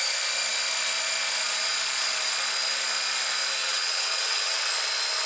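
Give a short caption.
A few light knocks.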